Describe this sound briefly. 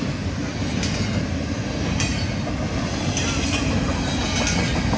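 Freight cars of a Norfolk Southern train rolling past a road crossing at speed.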